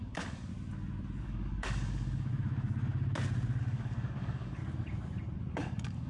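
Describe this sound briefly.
A felling axe chopping into wood.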